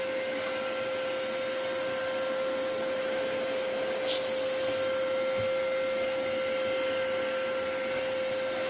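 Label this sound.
vacuum cleaner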